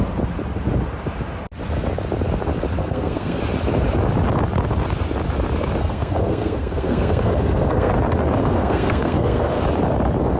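Wind buffeting the microphone on the open deck of a moving ferry, over the rumble of the boat and the rush of the sea. The sound breaks off for a moment about a second in and stops abruptly just before the end.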